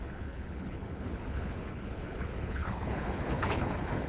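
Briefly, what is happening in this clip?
Wind rushing over the camera microphone in flight under a paraglider, a steady heavy buffeting.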